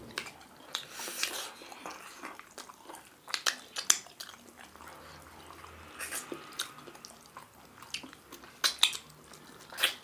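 Close-up eating sounds of people eating millet dhido and chicken curry with their fingers: wet chewing, lip smacks and irregular sharp mouth clicks, with a few louder smacks in the second half.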